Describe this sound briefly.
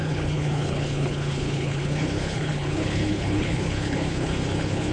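ATV engine running and being revved while churning through thick mud, its pitch rising and falling as the throttle is worked.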